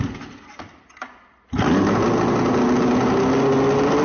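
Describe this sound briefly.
Yamaha SRX 700 three-cylinder two-stroke snowmobile engine being cranked to start.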